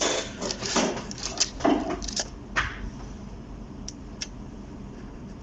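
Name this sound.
watch bracelet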